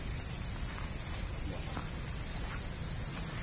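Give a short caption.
Insects chirring steadily in a high, finely pulsing drone, over a low rumble and faint, evenly spaced soft steps.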